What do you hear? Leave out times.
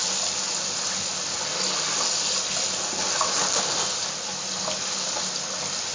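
Kitchen tap running steadily onto raw prawns in a plastic bag in a stainless steel sink as they are rinsed by hand.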